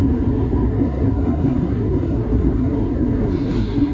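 Steady low hum of room noise with a faint constant tone, and a faint rustle near the end as a plastic breadboard is handled.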